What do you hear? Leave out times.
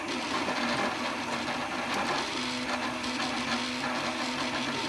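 FDM 3D printer mid-print: its stepper motors whine in shifting tones as the print head moves back and forth, over the steady whir of the print-head cooling fan.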